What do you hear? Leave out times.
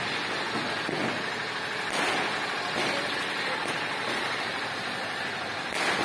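Firecrackers going off over the steady din of a crowded street procession.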